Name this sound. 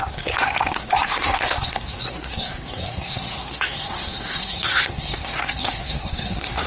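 water splashing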